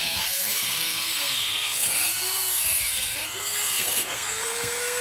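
Handheld corded rotary tool with a cut-off disc grinding through a metal bracket under the car, throwing sparks: a shrill, continuous grinding whose motor whine dips and recovers as the disc bites into the steel.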